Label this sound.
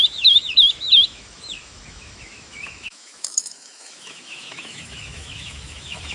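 duckling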